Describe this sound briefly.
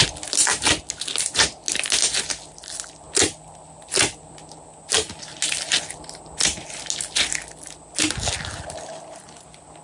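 Hands kneading, squeezing and stretching a large lump of soft slime, giving an irregular run of wet clicks and pops. It crackles densely at times and thins to single sharp pops in the later part.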